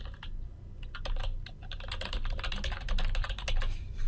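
Computer keyboard typing: a quick run of keystrokes as a web address is typed, thickest in the middle, with one short, louder sound near the end.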